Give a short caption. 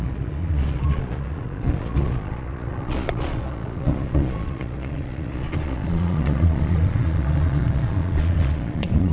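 Interurban tram running along its track, heard from inside the car: a steady rumble of wheels on rail and running gear.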